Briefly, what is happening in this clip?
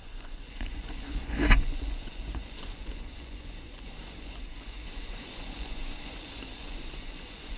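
Skateboard rolling along a concrete path: a steady low rumble from the wheels with scattered clicks and clacks.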